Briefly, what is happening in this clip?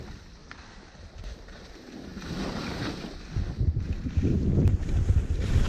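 Wind buffeting a ski camera's microphone during a downhill run, a low rumbling rush that swells and fades, with skis hissing and scraping over the snow in the louder surges.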